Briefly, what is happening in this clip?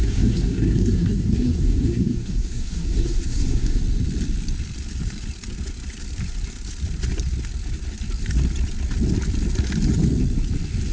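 Wind buffeting a mounted action camera's microphone, with the rumble and rattle of a downhill mountain bike riding fast over cobblestones and a dirt trail. Scattered sharp knocks come from the bike hitting bumps.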